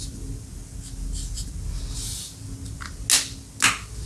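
A whiteboard marker writing on a whiteboard: faint, soft scratches of the tip on the board. Near the end come two sharp clicks about half a second apart.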